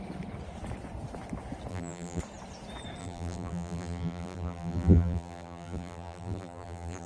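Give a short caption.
Footsteps of someone walking on a paved path, with small birds chirping now and then.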